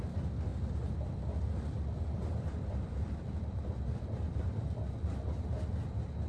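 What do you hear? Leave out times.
Portland streetcar in motion, heard from inside the car: a steady low rumble of the car running along the rails.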